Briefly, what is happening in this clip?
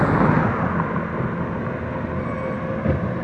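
Construction machinery engines running steadily at a roadside asphalt patch job.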